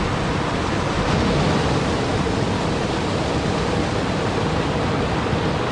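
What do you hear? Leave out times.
Small waterfall spilling over boulders into a river: a steady rush of falling and churning water.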